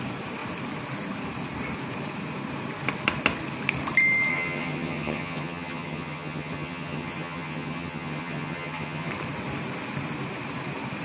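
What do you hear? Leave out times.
Chicken feet simmering in sauce in a wok, a steady bubbling sizzle.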